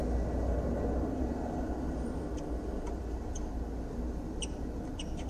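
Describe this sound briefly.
Steady low rumble heard from inside a parked car.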